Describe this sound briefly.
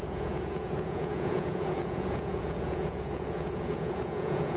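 Airliner cabin noise in cruise: a steady drone of jet engines and airflow with a constant hum over a low rumble.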